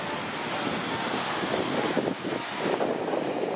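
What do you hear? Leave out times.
Wind rushing across the microphone over small waves breaking on a sandy beach, a steady noise that rises and falls with no distinct events.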